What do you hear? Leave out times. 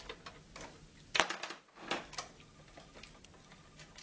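Scattered small metal clicks and taps of a little screwdriver working the rusty screws out of a sewing machine's metal needle plate.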